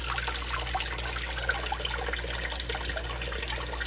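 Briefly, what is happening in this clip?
Thin film of water trickling steadily over a Miller gold-separating table as it washes black sand concentrate, with a steady low hum underneath.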